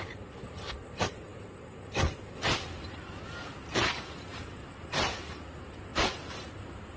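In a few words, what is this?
machete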